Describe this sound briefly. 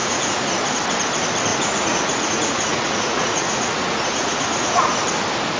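Insects chirring steadily outdoors, a high-pitched pulsing drone.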